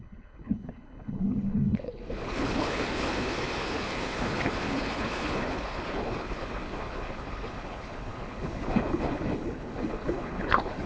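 Steady wash of sea water and waves, muffled at first and opening up to a full, bright hiss about one and a half seconds in, with a few short splashes near the end.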